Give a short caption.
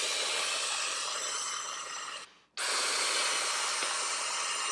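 A person blowing by mouth into the valve of an inflatable plastic mallet toy to blow it up.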